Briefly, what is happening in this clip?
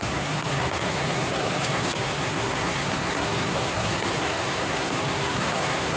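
Water pattering steadily, an even hiss with a few scattered small ticks and drips.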